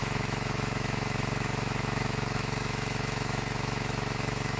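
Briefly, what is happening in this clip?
Small engine-driven water pump running steadily.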